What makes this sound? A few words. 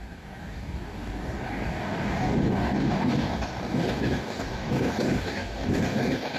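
train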